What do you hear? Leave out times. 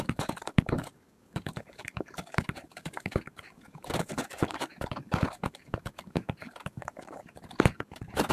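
Rapid, irregular soft taps and clicks of fingers working a phone touchscreen while brushing over a photo in an editing app.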